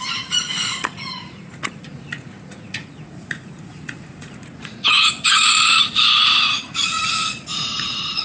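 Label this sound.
rooster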